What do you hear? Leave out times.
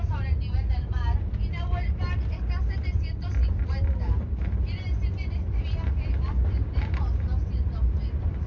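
Steady low rumble of a moving narrow-gauge passenger train heard from on board.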